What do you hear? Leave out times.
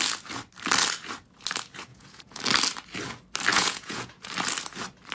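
Slime worked by hand: a few sharp pops as it is poked.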